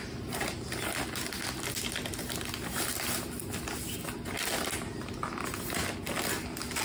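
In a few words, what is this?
diaper packaging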